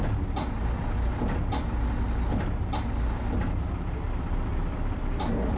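Heavy truck's diesel engine running steadily while the truck is winched up a slope, with light ticks about once a second and a quick cluster of them near the end.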